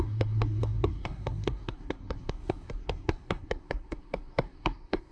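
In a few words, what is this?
sifter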